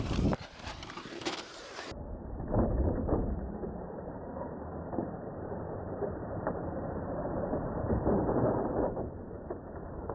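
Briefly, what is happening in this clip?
Traxxas Slash RC short-course truck with a brushless motor on 3S LiPo driven hard over sand and gravel: motor whine rising and falling, grit spraying, and repeated sharp knocks and scrapes as it crashes and tumbles.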